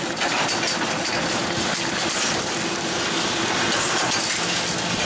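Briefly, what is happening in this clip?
Steady hum of a Tatrapoma surface ski lift running at its boarding gate, with skis crunching and scraping on packed snow and scattered small clicks.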